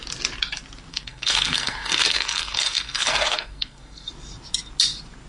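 Clear plastic bags rustling and crinkling as hands rummage among metal rings, then a few small ticks and one sharp click about five seconds in.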